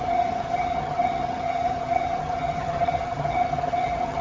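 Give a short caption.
Japanese level-crossing warning alarm ringing with an evenly repeating tone.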